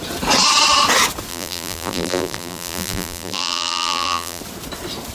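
Zwartbles lambs bleating twice, each a wavering call under a second long, as they clamour for more of the bottle milk they were shortchanged on. A brief knock falls between the two bleats.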